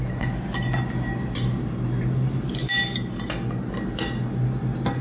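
Metal teaspoon stirring warm liquid jelly in a glass bowl, clinking against the glass several times, loudest about two and a half seconds in, as strawberry jelly crystals are dissolved in warm water. A low steady hum runs underneath.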